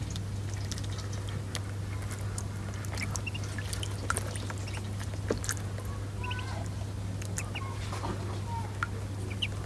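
Muscovy ducklings dabbling and paddling in a tub of water: faint scattered clicks and small wet ticks, with a few very short, soft peeps, over a steady low hum.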